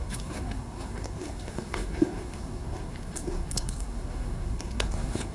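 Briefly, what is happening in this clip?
Close-up mouth sounds of someone eating yogurt from a spoon: irregular wet lip smacks and clicks of swallowing, with the teaspoon now and then tapping in the plastic yogurt cup.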